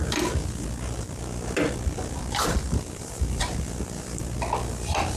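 A handful of faint, irregular metallic clicks from a 14 mm wrench loosening the nut of a high-pressure diesel fuel line at an injector of a Mercedes OM646 engine. The loudest click comes about two and a half seconds in.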